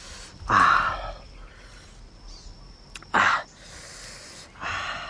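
A man hissing and gasping, sharply drawing air through clenched teeth in about four bursts, a couple with a short voiced groan, from the burn of chili sauce.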